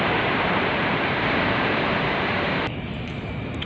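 Steady, even background hiss with no distinct events, dropping to a quieter level about three seconds in.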